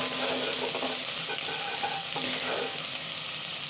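Garlic frying in shallot oil in a pan, a steady sizzle with a few light clicks from the utensil.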